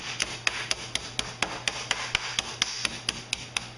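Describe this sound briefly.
Meat pounder beating a chicken breast flat between sheets of wax paper on a wooden butcher block.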